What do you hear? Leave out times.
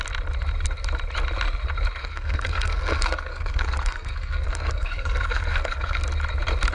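Wheeled dog cart rolling at speed along a grass and dirt trail, heard from a camera mounted on the cart: a continuous low rumble of wind and vibration with many sharp rattling clicks.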